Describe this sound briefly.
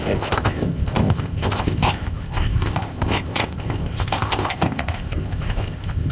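Irregular knocks and clatter against the deck of an aluminum jon boat as fishing gear and foam jug-line floats are handled, with wind rumbling on the microphone throughout.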